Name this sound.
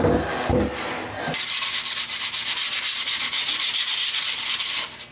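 brad nailer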